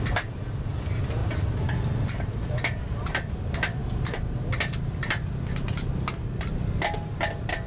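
Metal spatulas clanking and scraping against a large iron wok as noodles are stir-fried, about two sharp strikes a second at an uneven pace, over a steady low rumble.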